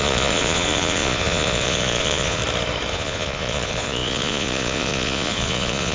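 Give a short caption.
Electric hand mixer running, its wire beaters whisking egg yolks and hot coffee sugar syrup into a coffee buttercream base in a glass bowl.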